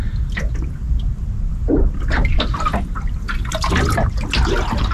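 Small waves lapping and slapping irregularly against a small boat's hull, over a steady low rumble of wind.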